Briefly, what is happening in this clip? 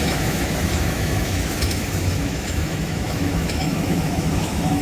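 A steam-hauled train of passenger coaches rolling past on the track: a steady rumble of wheels on rail.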